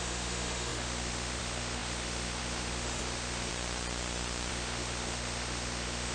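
Analog video static: a steady hiss over a low electrical hum with overtones, unchanging throughout.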